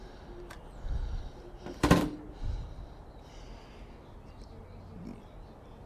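A sharp click about two seconds in, amid light handling noise: the spring clips of a laptop-style SO-DIMM memory slot letting go and the Kingston RAM stick popping up, before it is pulled out of the slot.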